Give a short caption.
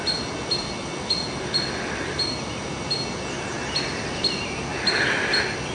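Outdoor ambience over a steady hiss.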